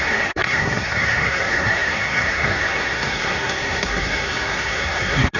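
Fishing boat's engine running steadily, a constant drone with a whine near the top. The sound cuts out briefly twice.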